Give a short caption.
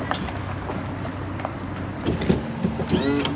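150-horsepower outboard motor idling with a steady low hum as the bass boat moves slowly off from the dock.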